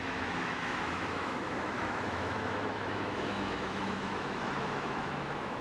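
Steady city traffic noise: a continuous wash of road traffic with a low engine hum, starting just after a brief moment of silence at the very start.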